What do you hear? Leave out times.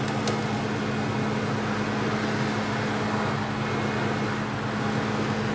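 Bucket truck's engine running steadily to power the raised boom, a constant mechanical hum.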